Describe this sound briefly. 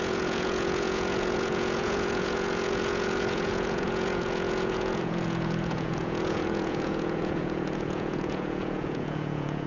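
CFMoto 400NK motorcycle's parallel-twin engine running at a steady cruising speed, with wind rushing past the helmet-mounted microphone.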